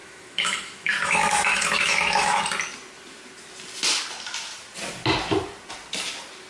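Seasoning liquid glugging from a plastic bottle into a glass measuring cup of eggs for about two seconds. It is followed by a sharp click and a couple of knocks as bottles are handled on a wooden table.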